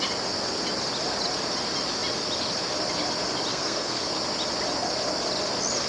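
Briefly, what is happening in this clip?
Steady high-pitched chorus of insects, with many short bird chirps scattered through it.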